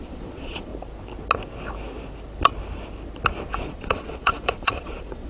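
Sharp crackles and snaps as gloved hands flex and handle a thin, corroded metal plate, about seven in all, the loudest near the middle, with soft rustling between them.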